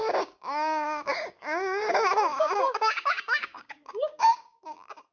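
A toddler laughing repeatedly in high-pitched bursts with short pauses between them, the longest run about one and a half seconds in.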